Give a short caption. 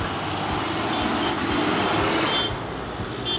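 Diesel engines of large farm tractors, a Deutz-Fahr and a John Deere among them, running as the tractors drive past one after another.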